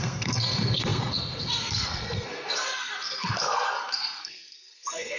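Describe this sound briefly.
Basketball bouncing on a hardwood gym floor, with indistinct voices of players and spectators ringing in a large gym.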